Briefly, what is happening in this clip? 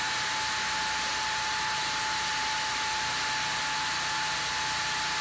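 Sawmill band saw cutting a Japanese kalopanax (sen) log: a loud, steady hiss with a constant whine.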